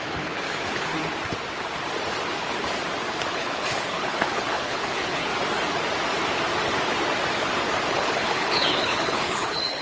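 Steady rush of a nearby mountain stream that falls away about nine and a half seconds in, with a few short high bird chirps near the end.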